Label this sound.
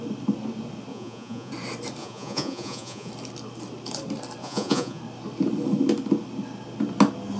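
handling clatter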